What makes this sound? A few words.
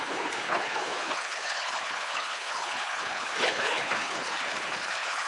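harbour ambience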